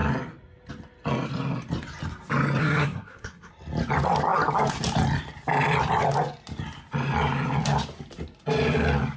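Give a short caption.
Two dogs, a five-month-old American Bully puppy and an adult American Staffordshire Terrier, growling in play while tugging on a rubber ring toy.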